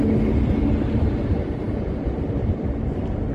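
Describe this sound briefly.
Train running at the station.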